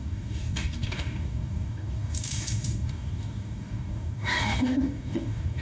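A few short crinkly, rustling noises from a small handheld toy being handled, over a low steady room hum, with a short baby vocal sound about four and a half seconds in.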